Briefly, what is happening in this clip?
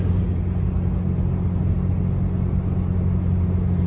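Car driving at road speed, heard from inside its cabin.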